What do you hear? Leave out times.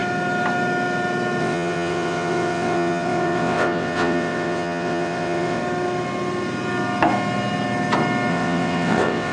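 Mattison surface grinder running with its table traversing: a steady hum of many tones from the machine.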